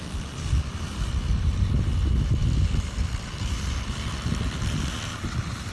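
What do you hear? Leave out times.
Small gasoline engine of a homemade RC car buzzing as the car drives around.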